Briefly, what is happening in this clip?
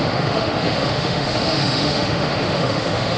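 Hose-fed LPG gas torch burning with a steady rushing noise, its flame heating thick body filler and paint on a steel fuel tank to soften them for scraping off.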